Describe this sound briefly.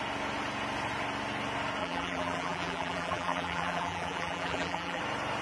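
Small engine of a homemade hydraulic log splitter running steadily at an even speed, driving the splitter's hydraulic pump.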